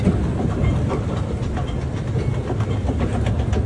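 Underground metro station noise while riding an escalator: a steady low rumble and hum with scattered light clicks.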